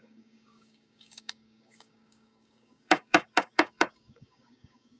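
A quick run of sharp knocks, about five a second for about a second, a little past halfway, after a few faint light clicks.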